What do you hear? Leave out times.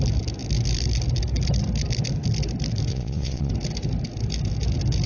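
Road vehicle driving down a winding mountain road: a steady low rumble of engine and tyres with a constant hiss over it.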